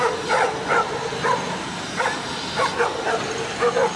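A pack of stray dogs barking over and over, about two to three barks a second.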